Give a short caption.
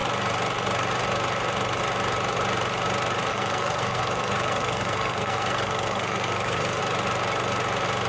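A small motor running steadily: an even hum with a constant high whine over a low drone, unchanging throughout.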